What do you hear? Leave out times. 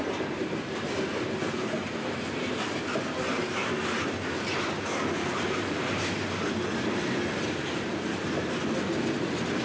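A long string of loaded Norfolk Southern coal cars rolling past at close range, with a steady rumble and rattle and the wheels clicking over the rails.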